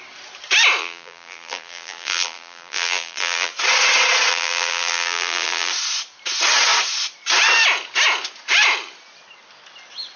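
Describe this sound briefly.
Pneumatic air drill with a hole saw run in short bursts.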